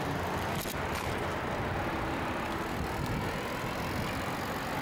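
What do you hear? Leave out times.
Road traffic beside a moving bicycle: steady road noise.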